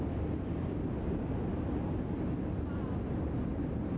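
Wind buffeting the microphone outdoors: a loud, steady low rumble with no break.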